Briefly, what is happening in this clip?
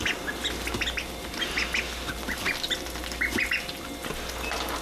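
Ducklings peeping: short, high calls in quick runs of three to six, coming again and again.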